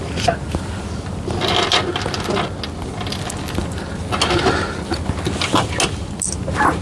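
Small clicks, taps and rustles of hands working a red butt-splice crimp connector onto a thin power wire and closing a plier-type wire stripper/crimper on it. The sharp clicks come thickest in the second half.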